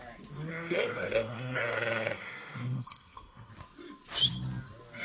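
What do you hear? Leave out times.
A flock of sheep bleating, many wavering calls overlapping and following one another.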